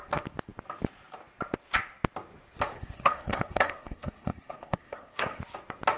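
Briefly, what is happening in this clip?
Ghee crackling and spitting under a spinach flatbread frying on a tawa: irregular sharp pops that come in clusters.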